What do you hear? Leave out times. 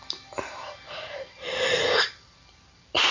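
A person breathing softly.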